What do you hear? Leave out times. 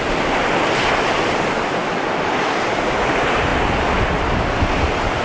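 Sea surf: waves breaking close to shore and washing back in a continuous, rushing wash that swells and eases gently.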